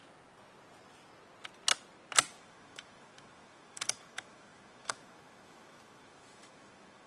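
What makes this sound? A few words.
rifle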